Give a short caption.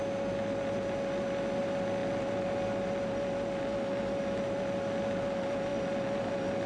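Caterpillar 140G motor grader's diesel engine running at a steady load as the grader travels along a sealed road, heard from inside the cab. A steady high whine runs over the engine rumble.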